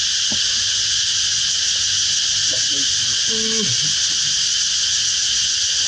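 Steady, high-pitched insect chorus, unbroken and even in level. A faint, brief call sounds in the low range about three and a half seconds in.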